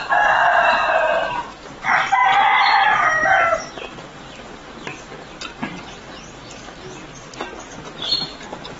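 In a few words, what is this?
rooster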